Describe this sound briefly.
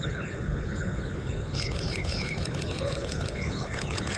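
Small birds chirping faintly over steady outdoor background noise.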